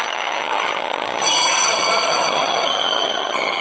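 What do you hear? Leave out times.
Volleyball rallies in a reverberant gym hall: players and spectators shouting and cheering in two long loud swells, with sharp thumps of the ball and short referee's whistle blasts.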